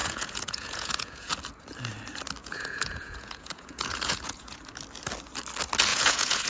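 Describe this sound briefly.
Plastic courier mailer bag crinkling and rustling as it is handled and slit open with a small pocket knife, with a few short squeaks of the plastic.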